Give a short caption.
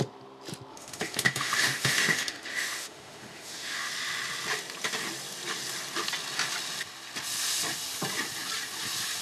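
Cooking sounds.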